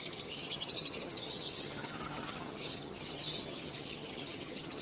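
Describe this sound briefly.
Rosy-faced lovebirds chattering in a cage, a continuous run of high chirps and twitters.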